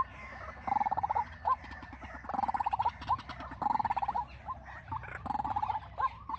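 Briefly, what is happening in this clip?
Captive male white-breasted waterhens kept as decoy birds, calling.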